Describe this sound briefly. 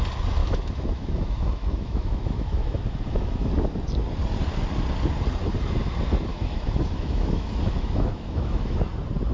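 Riding noise from a Honda Beat scooter moving through street traffic: a loud, steady low rumble of wind on the microphone and the running scooter.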